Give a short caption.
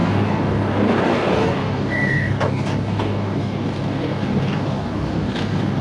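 Strong wind driving a sandstorm.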